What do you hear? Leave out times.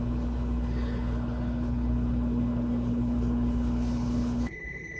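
Microwave oven running with a steady hum while heating a bowl of oatmeal.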